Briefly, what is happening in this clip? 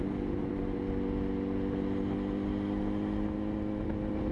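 An engine running steadily throughout.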